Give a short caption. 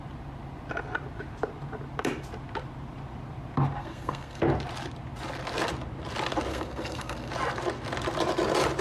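Hands handling small plastic parts over a polystyrene foam packing tray: scattered sharp clicks and taps.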